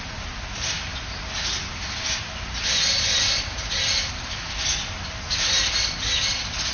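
Small servo motors in the Reeti robot's head whirring in short bursts as its eyes and head move to copy a tracked face, over a steady low hum.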